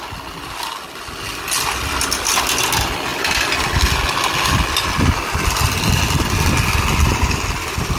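Small toy train engine running along plastic track, with a low rumble and scattered plastic clicks and clatters.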